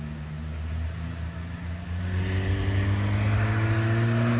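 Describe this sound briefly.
Race cars running on a circuit.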